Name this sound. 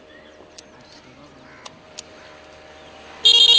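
ringing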